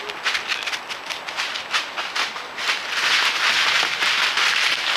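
An animal moving through dry leaf litter close to the trail camera: irregular crunching and rustling steps, growing louder and busier about three seconds in.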